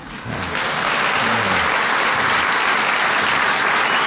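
Audience applauding, swelling in over the first second and then holding steady.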